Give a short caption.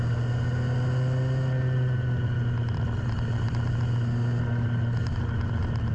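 Go-kart engine heard on board, running continuously under load.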